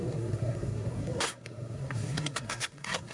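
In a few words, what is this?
airsoft rifle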